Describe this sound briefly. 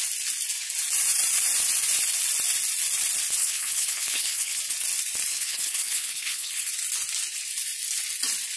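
Potato pancakes frying in shallow oil in a frying pan.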